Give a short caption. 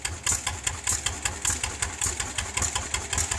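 Antique John Deere two-cylinder tractor engine being hand-started at the flywheel.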